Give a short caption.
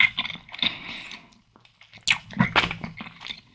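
Close-miked chewing of a sugar-coated chewy candy stick: wet mouth sounds and sharp little clicks in irregular bursts, with short pauses between them.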